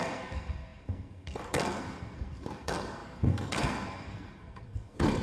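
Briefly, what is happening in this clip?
A squash rally on a glass court.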